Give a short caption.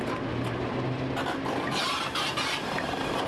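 British Rail Class 08 diesel shunter's English Electric six-cylinder engine running steadily as it hauls a rake of goods wagons at low speed, with scattered clanks from the wheels and wagons.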